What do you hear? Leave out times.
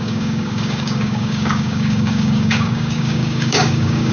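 A metal spoon clinking and scraping against a plastic plate during a meal of noodles and rice, with sharp clicks scattered through, over a low steady hum.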